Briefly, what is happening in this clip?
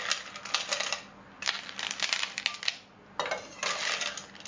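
Metal spatula scraping and clinking in a metal pan and cockle shells clattering as cooked stir-fried cockles are scooped out onto a plate, in repeated bursts of sharp clicks and clacks.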